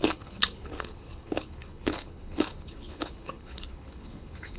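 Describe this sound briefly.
Close-miked chewing and lip-smacking of a person eating chicken drumstick and rice with palava sauce by hand.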